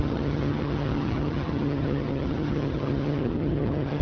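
Dirt track race car's engine running at a steady speed, heard from inside the cockpit under heavy wind and chassis noise.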